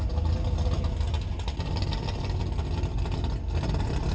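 Supercharged, cammed 392 HEMI V8 of a RAM pickup idling, heard from inside the cab: a steady low engine rumble.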